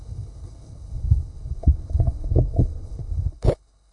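Low rumble with a run of irregular dull thumps, loudest a little under two seconds in, cutting off suddenly about three and a half seconds in.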